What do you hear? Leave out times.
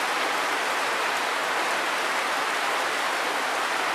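Steady rain falling, an even, unbroken hiss with no gusts or separate drops standing out.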